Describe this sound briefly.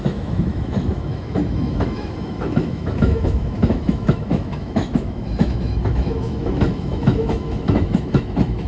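Kawasaki R211A subway train pulling out.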